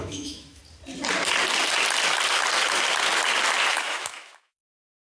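Audience applauding, a dense patter of many hands clapping that starts about a second in, lasts about three seconds, then fades and cuts off suddenly into silence.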